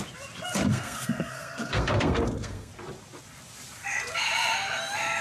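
A rooster crows once, one long call of about a second and a half near the end, after a knock and a clatter about a second and two seconds in.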